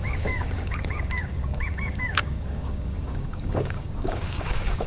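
An animal calling, most like a bird: a quick series of short arched notes in twos and threes, over a steady low rumble of wind and water. A single sharp click about two seconds in.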